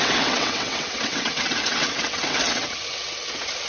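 Dry rice poured into a stainless steel pot of frying onion and garlic: a steady hiss of grains landing, loudest at first and fading over a few seconds, over the light sizzle of the frying.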